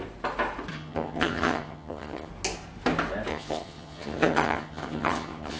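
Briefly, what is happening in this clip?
Unpainted race-motorcycle fairing being handled and pushed into place over the front of the bike: a run of irregular plastic knocks, rubs and rattles as the bodywork meets the frame and air scoop.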